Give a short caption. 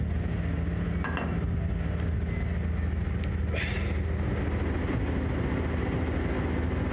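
A steady, low mechanical drone like a running engine, unchanging throughout.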